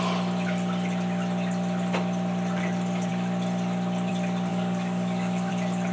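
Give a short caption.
Steady hum made of several fixed low tones.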